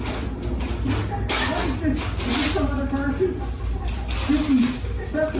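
Indistinct background voices talking. There are two short hissing bursts, about a second and a half and about two seconds in.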